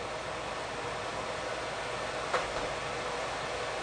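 Hush puppies deep-frying in hot oil: a steady sizzle with a sharp pop about two and a half seconds in.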